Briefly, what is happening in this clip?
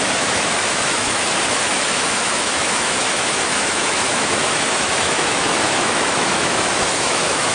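Fast white water of a mountain creek rushing over rocks, a steady, loud, even rush of water.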